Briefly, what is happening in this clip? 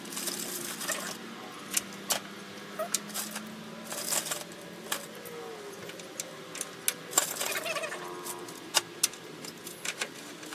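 Scattered clicks, taps and plastic clatter as a coolant-filling funnel kit is handled: adapters picked from their plastic case and the funnel fitted onto the radiator filler neck.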